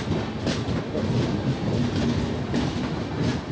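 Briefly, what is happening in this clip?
Express train coaches rolling past along a platform: a steady rumble of the running train.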